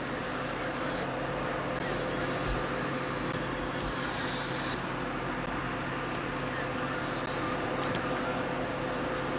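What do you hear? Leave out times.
VIA Rail F40PH diesel locomotive approaching at the head of a passenger train.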